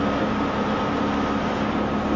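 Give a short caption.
Steady running noise of an elevated subway train heard from inside the car, with a constant low hum and a thin high whine.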